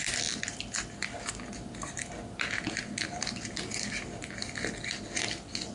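Origami paper crinkling and creasing faintly as fingers pinch and fold it, an irregular scatter of small crackles.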